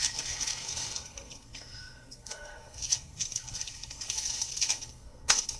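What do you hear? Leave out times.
Aluminum foil crinkling and rustling as hands move things about on it.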